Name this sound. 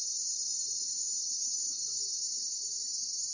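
crickets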